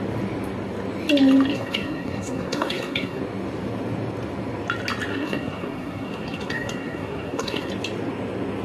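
Coconut milk dripping from hand-pressed grated coconut through a steel strainer into a steel bowl, with scattered small clicks and ticks of the strainer and fingers. A brief pitched sound, like a short hum, comes about a second in.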